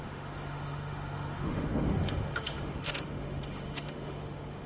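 Steady wind and water noise on the microphone with a low hum under it. A louder low rumble comes about two seconds in, followed by a few sharp clicks and taps.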